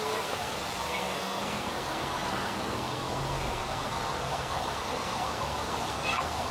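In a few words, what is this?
park ambience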